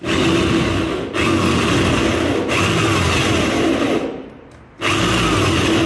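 CMI electric drill drilling out a rivet in a steel pocket-door frame. It runs for about four seconds with two brief dips, stops, and starts again about four and a half seconds in.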